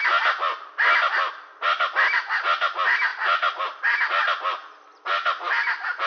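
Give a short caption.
Harsh, honking bird calls repeated rapidly in bouts.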